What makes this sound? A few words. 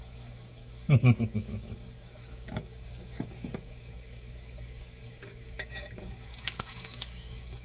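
frying pan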